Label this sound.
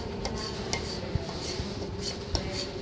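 knife strop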